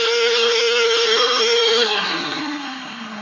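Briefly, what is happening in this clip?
Bissell SpotBot Pet portable carpet spot cleaner running its automatic cleaning cycle.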